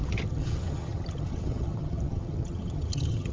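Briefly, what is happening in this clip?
A plastic bucket splashes into shallow water.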